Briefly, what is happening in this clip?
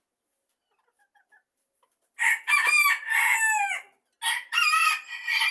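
Bantam rooster crowing.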